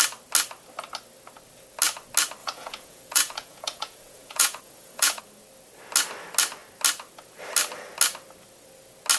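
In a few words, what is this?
laser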